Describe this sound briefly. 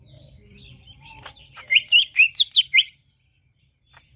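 Male greater green leafbird (cucak ijo) singing.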